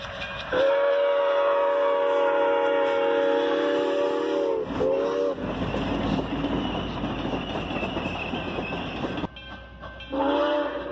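A passenger train's chime horn sounds one long blast of about four seconds and a short one, then the train rumbles and clatters past on the rails. Near the end the horn sounds again over the regular ringing of a grade-crossing bell.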